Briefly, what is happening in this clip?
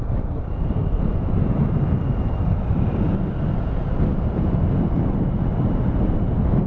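Wind buffeting the microphone, with a motorcycle running underneath it while riding; a loud, steady rushing that swells and dips.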